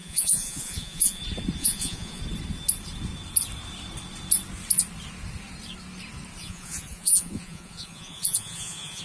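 Outdoor field ambience: short, very high-pitched chirps repeating irregularly about once or twice a second, with a faint steady high whine, over a low uneven rumble.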